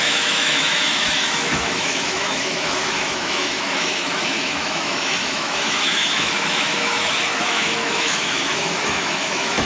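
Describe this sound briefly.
Dyson DC77 Animal upright vacuum running steadily through its hose and wand, with the tangle-free turbine tool working over carpeted stair treads.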